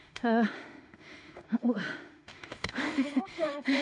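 A woman's voice: a drawn-out hesitation 'euh' near the start, then short breathy vocal sounds and a stretch of voice near the end, with a few faint sharp clicks in between.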